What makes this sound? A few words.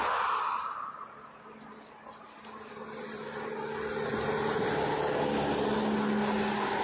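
minibus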